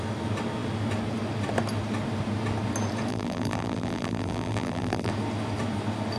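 Light, irregular clicks and taps as a cat noses among cardboard food boxes, over a steady low hum.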